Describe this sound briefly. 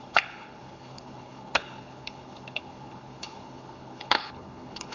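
Sharp clinks of metal tongs over a frying hiss.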